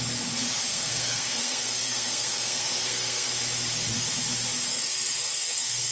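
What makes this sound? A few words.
electric drill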